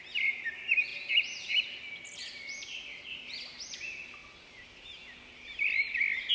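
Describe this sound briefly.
Birds chirping and singing: a run of short high chirps.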